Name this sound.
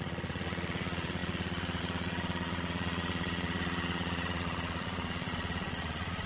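vehicle engine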